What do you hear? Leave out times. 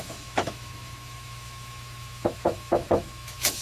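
Sharp clicks of hardware being worked in an aircraft avionics equipment rack. Three scattered clicks come first.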